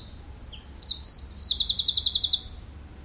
Haldon Belvedere, Exeter, UK - Haldon Belvedere- Devon Wildland
This recording was made using a Zoom H4N. The recorder was positioned in the bracken and rowan and beech woods just to the North of the Haldon Belvedere- Lawrence Castle. It had just stopped raining. This recording is part of a series of recordings that will be taken across the landscape, Devon Wildland, to highlight the soundscape that wildlife experience and highlight any potential soundscape barriers that may effect connectivity for wildlife.